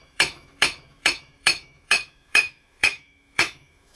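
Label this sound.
tailshaft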